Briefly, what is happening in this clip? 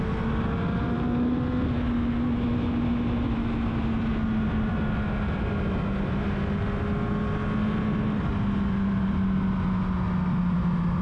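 Carbureted Yamaha YZF R1's inline-four engine running at a steady cruise, its pitch sinking slowly and rising slightly again as speed eases off and picks up, over a steady noisy rush.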